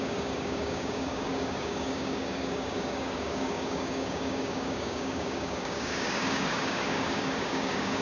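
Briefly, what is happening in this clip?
ASL-RT8 ride-on concrete floor grinder running and grinding a concrete floor: a steady electric-motor hum and drone under the noise of the grinding heads on the concrete.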